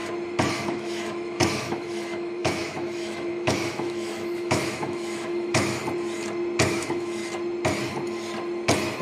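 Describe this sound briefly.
Sachman Syncron 225 keyway slotting machine running: its ram strokes the cutting tool up and down through the bore of the workpiece.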